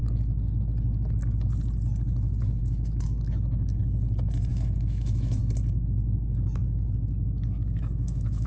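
Rottweiler puppy chewing and crunching dry kibble out of a stainless steel bowl, in irregular crunches, over a steady low hum.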